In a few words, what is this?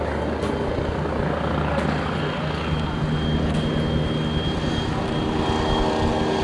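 engine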